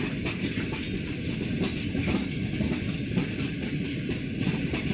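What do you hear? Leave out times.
PKP Intercity passenger coaches rolling past close by: a steady rumble of steel wheels on rail.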